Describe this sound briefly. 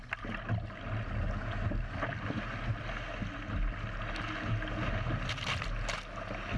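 Sea water rushing and splashing against the bow of an Epic V7 surf ski as it is paddled through chop.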